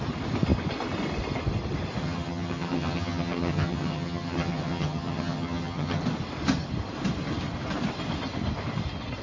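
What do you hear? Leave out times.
Electric freight train passing close by.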